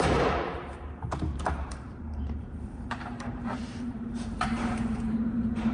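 One sharp hammer strike just after the start, then scattered light metal clicks and taps as a dial indicator on a magnetic base is set against the transmission mainshaft to measure its end play. A faint steady hum comes in about halfway through.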